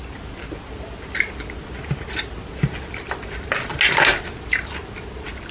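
A person chewing salad leaves, with scattered small clicks. A little after three and a half seconds in comes a louder brief clatter of a metal fork against a plastic salad container.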